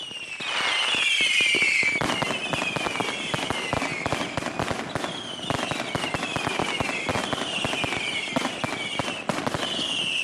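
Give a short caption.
Aerial fireworks display.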